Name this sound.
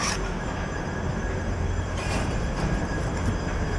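trowel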